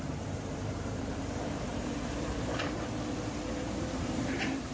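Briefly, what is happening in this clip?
A telehandler's diesel engine running as it drives through a flooded ford towing a trailer, growing louder as it comes close. Water churns and splashes around its wheels, and there are a few brief knocks.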